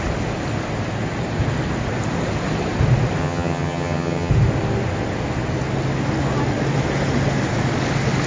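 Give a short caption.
Floodwater of a swollen creek rushing and churning through the openings under a concrete bridge: a loud, steady rush of water.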